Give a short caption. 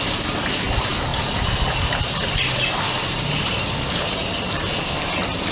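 Water from a hose pouring and splashing over a German Shepherd's wet coat and onto the ground, a steady rush.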